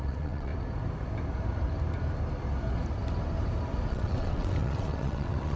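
Steady low engine rumble from a large forklift working alongside a loaded flatbed trailer. It grows a little louder about one and a half seconds in.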